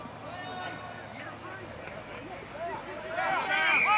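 Voices of players and onlookers calling out across an open field, with no clear words, building to a loud, high-pitched call near the end.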